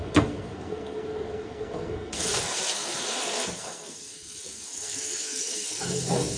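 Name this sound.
plasma cutter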